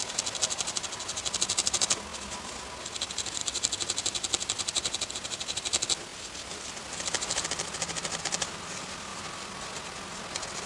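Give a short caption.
Reverse felting needle jabbing rapidly into a wool piece and pulling fibres up into spikes.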